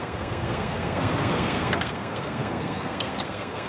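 Sea surf breaking on a beach with wind, a wave swelling and falling away about a second in. A few light clicks sound over it near the middle and again later.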